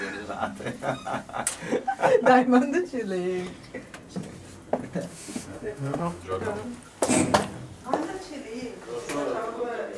Milano, Italy - Entering the offices
entering the Offices: from street, into the main hall, crossing the cafeteria, and then into the elevators
November 2012